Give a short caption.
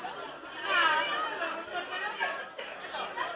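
Indistinct chatter of several people talking at once.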